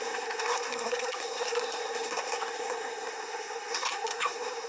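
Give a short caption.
A Phillips screwdriver working the screws out of an electric motor controller's battery-lead terminals: a few light metal clicks and squeaks.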